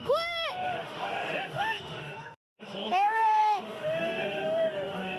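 A man's voice calling out in long, drawn-out phrases, typical of an announcer over a public-address system, with crowd noise beneath. The sound cuts out for a moment about halfway through.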